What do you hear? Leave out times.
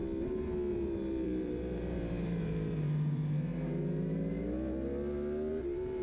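A Yamaha sportbike's inline-four engine, heard from on board at racing speed: the revs climb and fall again and again as the bike accelerates, brakes and shifts through corners, with sudden jumps up in pitch on the downshifts. Wind rush sits under the engine.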